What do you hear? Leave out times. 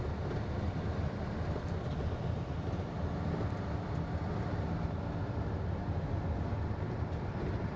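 Steady engine drone and road rumble of a medium-size bus, heard from inside the cabin while it drives along.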